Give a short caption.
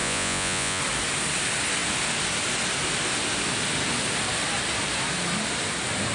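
Steady rush of an artificial waterfall pouring right beside the ride, over the mine train running on its track.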